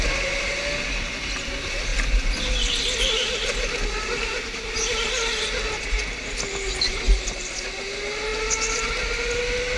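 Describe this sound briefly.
Electric go-kart motor whining, its pitch rising and falling as the kart speeds up and slows through the corners, over a low rumble of wind and vibration on the helmet camera.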